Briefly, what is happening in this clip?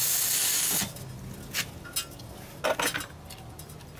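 Stick-welding arc crackling and hissing as a bead is laid on a steel bar, fed by a homemade single-transistor inverter welder.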